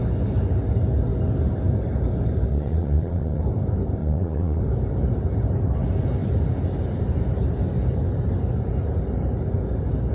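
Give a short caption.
Steady low rumble of an airliner taxiing, heard inside the cabin: the engines running and the wheels rolling on the pavement.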